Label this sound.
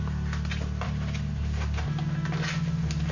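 packaging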